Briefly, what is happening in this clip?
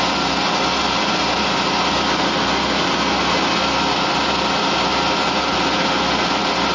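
Vertical lathe running steadily while its tool cuts a groove in a large steel ring: an even machine hum with several steady tones over it.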